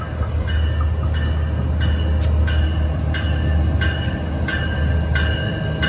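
Metrolink commuter train pulling into a station, its bell ringing about one and a half strikes a second and growing louder as it nears, over a steady low rumble from the train.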